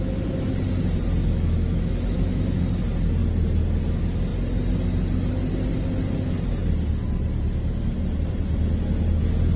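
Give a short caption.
LiAZ-4292.60 city bus driving along: steady diesel engine drone and road noise.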